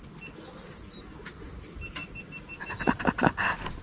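A hooked fish splashing at the pond surface, starting about three seconds in and growing louder, over a faint steady drone of insects.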